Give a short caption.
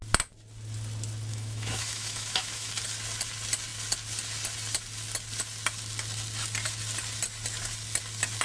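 Stir-frying in a steel wok: hot oil sizzling steadily while a metal wok spatula stirs and scrapes, with many sharp clicks of the spatula striking the wok. A steady low hum sits underneath, and the sizzle breaks off briefly a few times.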